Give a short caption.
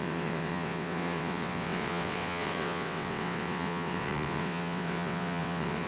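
Large Toyota forklift's engine revving up and down as it works the load.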